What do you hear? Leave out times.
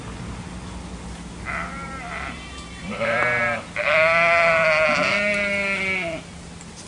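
Several domestic sheep bleating again and again, one call after another with short gaps.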